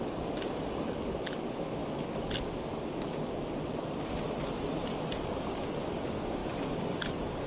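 Shallow rocky stream rushing over stones in a steady, continuous wash, with a few faint light clicks on top.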